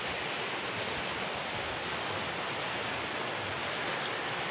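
Steady rushing of a river in flood, an even hiss with no other distinct events.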